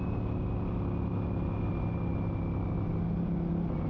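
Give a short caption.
1983 Honda CX650's V-twin engine and transmission running on the road, with a steady transmission whine over the engine note.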